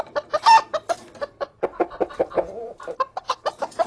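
Chicken clucking in a rapid run of short clucks, with one louder squawk about a second in.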